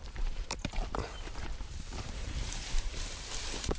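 Footsteps on a gravelly dirt track with a few sharp crunches, then dry grass swishing against the walker and the camera, over a steady low rumble. A heavier thump comes just before the end.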